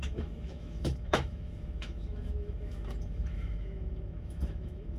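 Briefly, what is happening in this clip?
Steady low rumble and hum of a Class 43 High Speed Train heard from inside a passenger carriage, with scattered sharp clicks and knocks.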